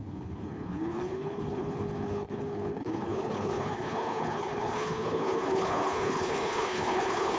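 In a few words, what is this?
drag car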